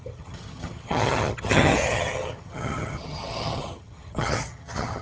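A door bangs shut right at the start, then a person's heavy breathing: two long, noisy exhales like sighs, followed by a couple of shorter breaths near the end.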